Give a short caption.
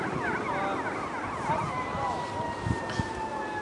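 A distant siren: one steady tone that slowly falls in pitch, heard over faint voices.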